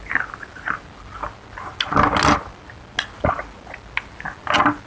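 Hard ice cubes being bitten and crunched, in a few separate bursts of crunching, the loudest about two seconds in and another near the end, with a sharp click just after three seconds as the plastic spoon knocks the ice in the dish.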